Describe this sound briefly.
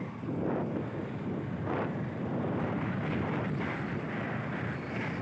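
Wind rushing over the microphone of a phone carried on a moving motorbike, a loud, steady roar of noise with road and vehicle sound mixed in.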